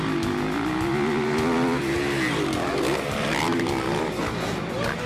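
Motocross dirt bike engine revving hard, its pitch climbing and dropping several times as the rider works the throttle through the turns.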